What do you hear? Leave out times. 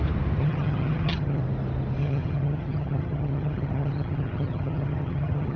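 Steady outdoor background noise.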